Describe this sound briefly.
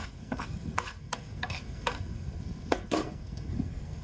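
Chopped onion, carrot and chillies sizzling in hot oil in a pan while a metal spoon stirs them.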